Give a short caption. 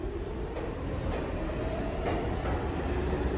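New York City Subway train accelerating, its motors whining with a steadily rising pitch over the clicking of wheels on rail joints.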